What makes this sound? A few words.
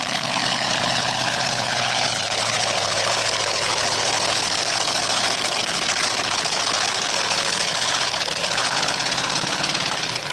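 truck engine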